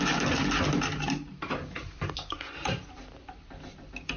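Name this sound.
sewing machine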